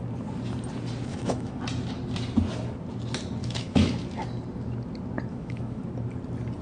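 Large mastiff-type dog panting close by, with wet mouth clicks and smacks, and one sharp knock about three and a half seconds in.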